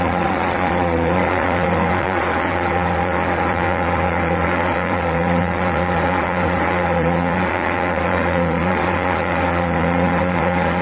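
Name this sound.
harvester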